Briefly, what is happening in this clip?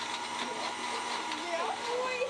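Countertop electric blender running, churning a smoothie of juice and chopped food.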